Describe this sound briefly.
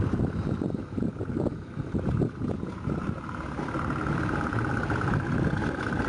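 Fishing boat's engine running steadily under wind and water noise, with scattered knocks.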